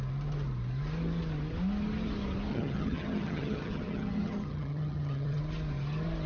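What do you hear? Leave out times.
Nissan Patrol Y60's swapped-in Skyline RB25 turbo straight-six running under light load, heard from inside the cab. Its pitch dips and rises several times as the throttle is eased on and off.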